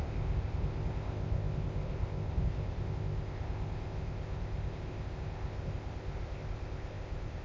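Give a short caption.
Volvo B9TL double-decker bus with a ZF EcoLife six-speed automatic gearbox under way on the expressway, heard from inside the passenger saloon: steady diesel engine and road rumble.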